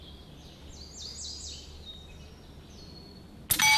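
Small birds chirping in quick, falling calls, then about three and a half seconds in a single sharp shot from a .30 calibre Umarex Gauntlet PCP air rifle, followed at once by the steel dueling-tree paddle ringing.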